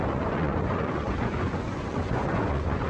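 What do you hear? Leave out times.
Strong wind buffeting the microphone in a loud, steady rumble, over a choppy sea breaking on a shingle beach.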